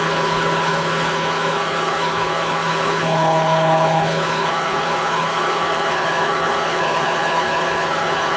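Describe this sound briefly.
Electric kitchen mixer grinder running with its stainless-steel jar grinding torn bread slices into crumbs: a loud, steady motor hum.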